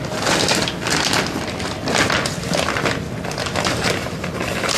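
Anti-static plastic bag crinkling in irregular bursts of rustling as a motherboard is slid out of it by hand.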